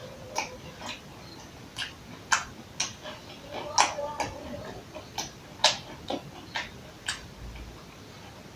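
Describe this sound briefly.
Close-up eating sounds of a meal of rice and chicken curry eaten by hand.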